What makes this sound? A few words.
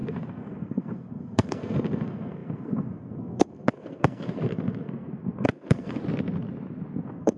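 firework cake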